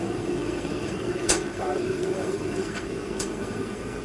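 Steady hum of the space station's cabin ventilation fans and equipment, with a few faint steady tones over it. A single sharp click comes about one and a half seconds in.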